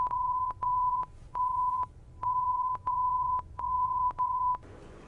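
Censor bleep: a steady high-pitched bleep tone chopped into about eight short pieces, stopping about four and a half seconds in, masking a string of swear words.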